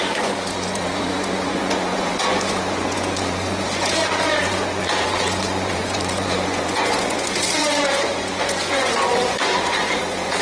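Tigercat 870C feller buncher running steadily in the distance while it works, with sharp cracks and short creaks that fall in pitch from pine trunks and branches snapping and giving way as trees are cut and bunched.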